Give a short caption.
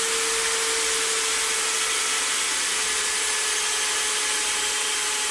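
Cordless drill-driver drilling.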